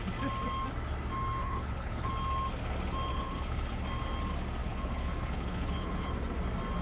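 A heavy truck's reversing alarm beeping steadily, a little faster than once a second, over the low, steady running of a diesel engine.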